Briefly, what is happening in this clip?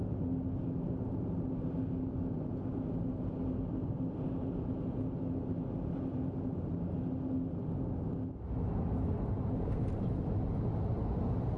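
A car driving at speed: steady road and engine rumble with a constant hum.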